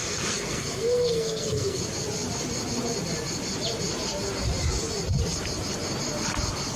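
Crickets chirping in a steady, evenly pulsing high chorus, with a brief low thump a little past halfway.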